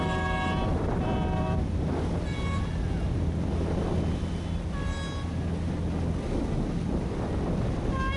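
Several boat horns blowing long, overlapping blasts of different pitches in salute, stopping about one and a half seconds in; short blasts follow around two and five seconds in, and another long blast starts near the end. Under them runs a steady low engine hum with wind and water noise.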